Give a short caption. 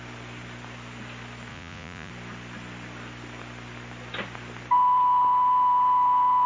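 Steady low hum and hiss.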